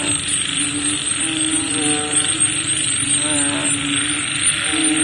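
Night chorus after rain: frogs calling in short repeated croaks over a steady, rapid high-pitched insect trill and a constant hiss.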